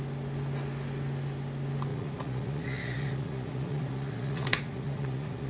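Paper pages and envelope flaps of a handmade junk journal being handled and turned, with light rustles, faint ticks and one sharp tap about four seconds in, over a steady low hum.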